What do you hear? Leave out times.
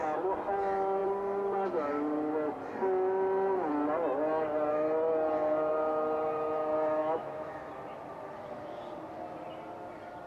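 A man's voice chanting in long, held notes that waver and slide in pitch between phrases, like a devotional chant.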